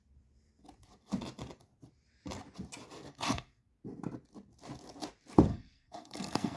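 Corrugated cardboard packaging being handled: inserts scraped, pulled and rustled in a run of short irregular scrapes, with one sharp knock about three-quarters of the way through.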